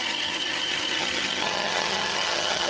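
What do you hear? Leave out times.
Loud, steady running of powered machinery, such as an engine or a heavy power tool, broken by three sudden short gaps where it cuts off and starts again with a slightly different pitch.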